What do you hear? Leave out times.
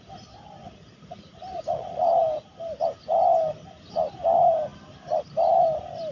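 Spotted doves cooing, phrase after phrase in quick succession with hardly a pause.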